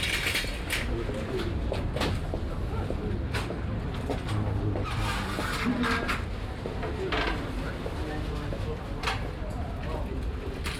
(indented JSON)
{
  "title": "Altstadt, Bremen, Deutschland - bremen, unter lieben frauen kirchhof, flower market",
  "date": "2012-06-13 14:45:00",
  "description": "At the small old cobble stone square during the regualar flower market. The sound of steps and conversations with the traders under small tents.\nsoundmap d - social ambiences and topographic field recordings",
  "latitude": "53.08",
  "longitude": "8.81",
  "altitude": "20",
  "timezone": "Europe/Berlin"
}